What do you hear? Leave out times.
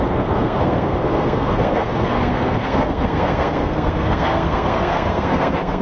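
Low vehicle engine rumble.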